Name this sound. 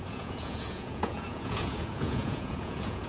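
garbage truck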